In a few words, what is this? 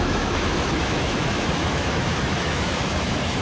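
freight train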